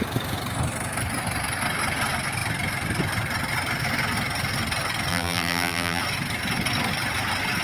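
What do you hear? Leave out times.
Engine of a pile-driving rig's winch running steadily as the rig hoists a precast concrete pile, with a few sharp clanks.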